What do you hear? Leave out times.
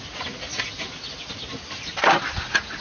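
Bamboo poles being worked by hand.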